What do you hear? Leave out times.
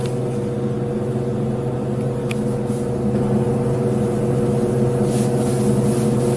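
Steady mechanical hum of several fixed low tones over a faint hiss, with a few faint ticks.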